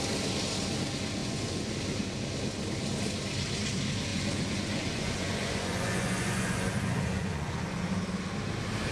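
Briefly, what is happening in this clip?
Road traffic passing close by: car and truck engines and tyres running steadily.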